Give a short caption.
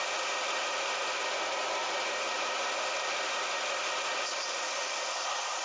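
A bench belt sander starts up suddenly and runs steadily while a half-inch-thick welded stainless steel turbo flange is pressed face-down on the belt. It is sanding off layout blue to show where welding heat has warped the mating face.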